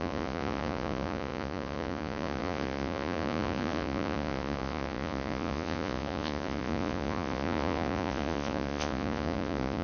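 Taiwan Railway R122 diesel locomotive's engine running steadily with an even low hum. A few short metallic clicks come in the second half.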